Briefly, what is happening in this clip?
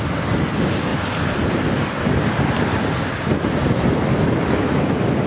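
Boeing 777 twin jet engines at takeoff thrust as the airliner rotates and lifts off, a loud, steady rushing noise mixed with wind buffeting the microphone.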